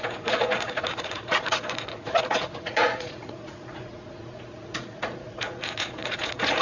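A screwdriver turning a screw into a graphics card's metal mounting bracket on a PC case: irregular small metallic clicks and scrapes, busiest near the end.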